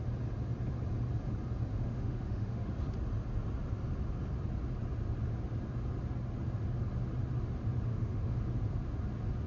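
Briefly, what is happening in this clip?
Steady low rumble of a car being driven: engine and road noise that holds even throughout.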